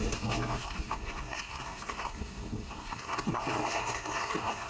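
Feet and a child's wheeled walker splashing and sloshing through an ankle-deep rainwater puddle, in many short, irregular splashes.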